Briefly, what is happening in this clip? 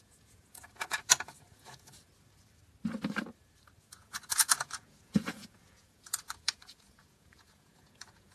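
Metal belt cover of a Yanmar 3YM30 diesel being handled and fitted back on by hand, with its bolts: scattered clicks, scrapes and a few dull knocks in short clusters.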